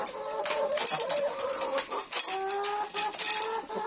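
Flock of Adler Silver hens clucking, several birds calling at once in drawn-out, partly falling notes, with sharp quick taps of beaks pecking at corn in the feeder and on the floor.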